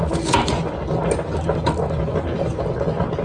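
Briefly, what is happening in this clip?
A steady low rumble, like an idling engine, runs throughout.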